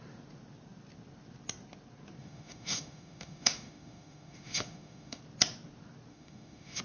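Trading cards being handled: each card in turn is slid off the front of the stack and tucked to the back, giving about six short, faint snaps and swishes roughly a second apart.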